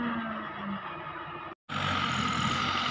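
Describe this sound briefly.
An off-road 4x4's engine revving up and down in repeated swells as the vehicle climbs a steep dirt slope on a winch cable.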